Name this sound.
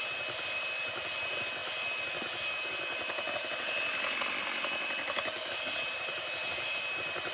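hand mixer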